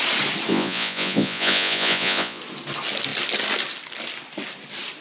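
Plastic bags and food packaging crinkling and rustling as groceries are handled, densest in the first couple of seconds and then more scattered.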